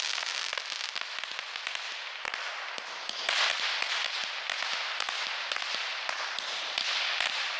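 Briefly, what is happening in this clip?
A 96-shot angled repeater cake (Firework Fiesta) firing: a rapid string of sharp launch reports over a steady hiss of burning comets.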